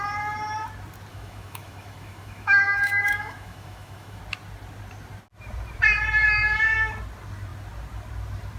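Domestic cat meowing three separate times, the last call the longest: a hungry cat demanding to be fed.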